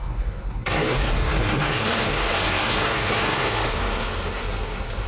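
A person plunging feet-first into a lake: a sudden loud splash about half a second in, followed by a rushing hiss of churned water that slowly fades.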